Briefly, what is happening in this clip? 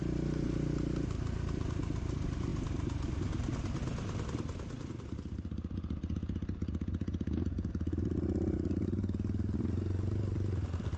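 Dirt-bike engine running under load, its pitch rising and falling with the throttle.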